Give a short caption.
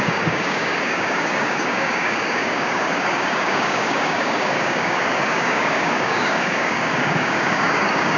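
Steady wind rushing on the microphone over distant traffic noise, with a few low buffets of wind.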